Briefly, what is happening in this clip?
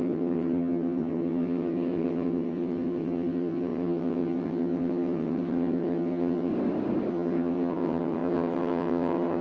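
Two GWR Castle-class steam locomotives working a train, with a steady running noise throughout.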